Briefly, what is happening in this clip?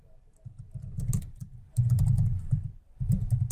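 Computer keyboard being typed on in several short bursts of keystrokes, with brief pauses between them.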